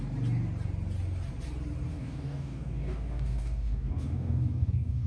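A steady low engine rumble, like a diesel idling, with a fine, even pulsing.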